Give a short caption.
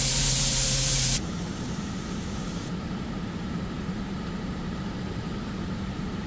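CNC mill spindle turning a small ball endmill at 8000 rpm with a steady hum, under the loud hiss of a tap-water coolant mist spraying from a nozzle onto the cut in stainless steel.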